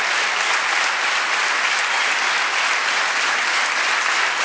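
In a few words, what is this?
audience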